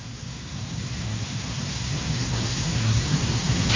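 Steady hiss with a low hum beneath it, the background noise of the hall recording, growing gradually louder through the pause.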